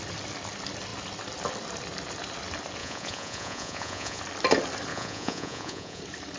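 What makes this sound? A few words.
cooking pot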